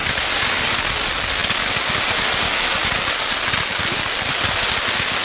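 Fireworks display in full barrage: a loud, dense, unbroken crackle of countless rapid small pops from several effects firing at once.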